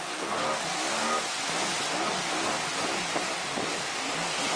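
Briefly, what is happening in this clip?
Outboard motor of a river pirogue running hard, its pitch repeatedly rising and falling as the throttle is worked, over a constant rush of water and spray against the hull.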